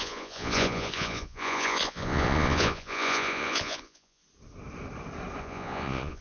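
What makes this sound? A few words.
ice axe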